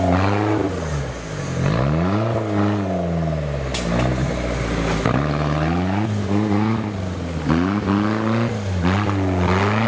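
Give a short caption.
Off-road competition 4x4 truck's engine revving up and down again and again as it claws up a steep muddy slope, with scattered sharp knocks and clatter.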